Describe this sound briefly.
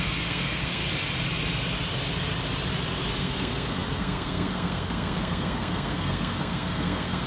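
DeLaval robotic milking stall running.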